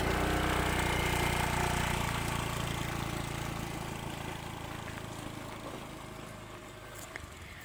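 Small motorcycle engine running as the bike rides off down a lane, loudest at first and fading steadily into the distance.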